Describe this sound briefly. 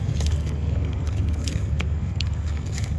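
Hands sloshing and scooping gritty sand-cement water in a plastic tub, with wet slurry pouring and dripping back in as many small splashes and clicks. A steady low rumble lies under it.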